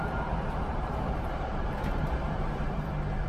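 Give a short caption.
Cabin sound of a VDL Citea electric bus under way.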